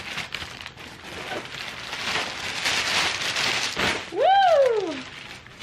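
Plastic mailer and clear plastic product bags rustling and crinkling as a package is opened and its contents pulled out. About four seconds in, a short vocal exclamation rises and then falls in pitch.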